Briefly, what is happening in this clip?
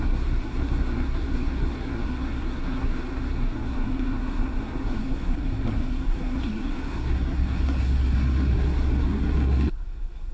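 A small boat's motor running steadily under way, with water rushing past the hull.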